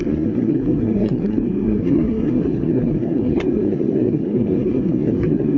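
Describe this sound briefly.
Wind rushing over the microphone of a camera mounted on a road bike ridden at racing speed, a steady low rush with tyre and road rumble, broken by scattered sharp clicks and knocks.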